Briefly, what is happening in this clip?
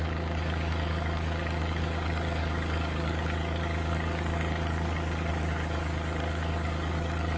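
Suzuki Multicab's F6A three-cylinder engine idling at the tailpipe, broken by irregular "tak... takatak" pops: a random misfire.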